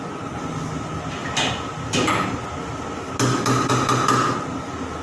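A long-handled steel ladle knocking on metal at a wok stove: two single clinks, then a quick run of clangs about three seconds in.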